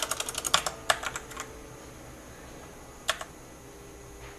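Typing on a computer keyboard: a quick run of about a dozen key clicks in the first second and a half, then one more click a little past the middle.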